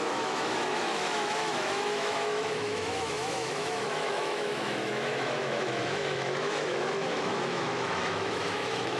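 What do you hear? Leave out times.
Dirt-track modified race cars' V8 engines running flat out as they lap the track, several engines rising and falling in pitch as they accelerate and lift.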